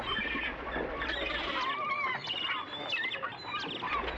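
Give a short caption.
Many birds calling over one another, a dense run of short calls that rise and fall in pitch, typical of waterfowl at a marsh pond.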